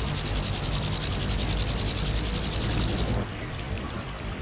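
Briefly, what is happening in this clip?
Grasshopper stridulating, rubbing the pegged ridge on its hind legs against its wings.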